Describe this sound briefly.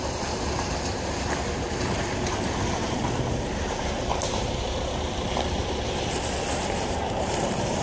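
Riding on a motorcycle.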